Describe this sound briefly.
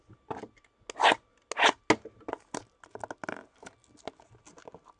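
Trading card packaging being torn open by hand: wrapping and card pack wrappers ripping and crinkling in short bursts, with scattered clicks and taps as boxes, packs and cards are handled.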